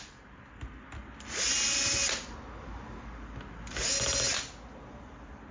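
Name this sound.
electric screwdriver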